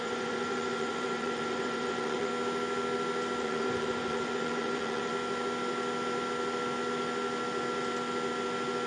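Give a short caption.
Cooling fans of an Antminer S9 bitcoin miner test setup starting up at power-on.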